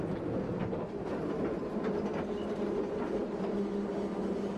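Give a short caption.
Electric tram running on rails: a steady motor hum of several tones that shifts pitch now and then, over rattling wheel noise.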